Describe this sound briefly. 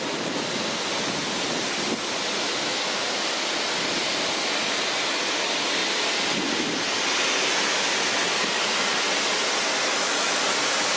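Steady rushing air noise without gusts or breaks, typical of the electric blower that keeps an inflatable bungee run inflated.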